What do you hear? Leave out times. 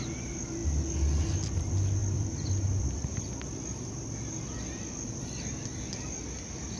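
Crickets trilling in one steady, unbroken high note.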